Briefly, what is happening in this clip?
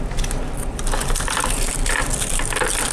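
Plastic clicks, rattles and crinkling from a Scotch tape glider (adhesive tape gun) being handled with its cover open while the tape on its reels is fixed.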